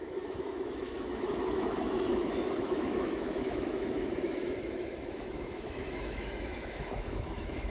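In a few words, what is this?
freight train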